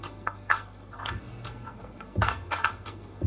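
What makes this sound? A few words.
opal stones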